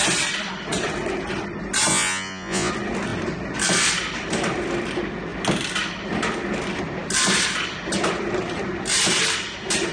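Band saw blade side-grinding machine at work: its pair of grinding wheels grind the sides of the stellite-tipped teeth, one tooth at a time, giving a short grinding rasp about every two seconds. Lighter clicks of the tooth-feed mechanism fall between the rasps, over a steady motor hum.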